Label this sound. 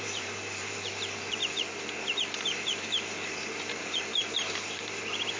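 duckling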